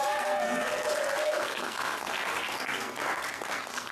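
Audience applauding, with a voice or two calling out over the clapping in the first second and a half. The applause dies away at the very end.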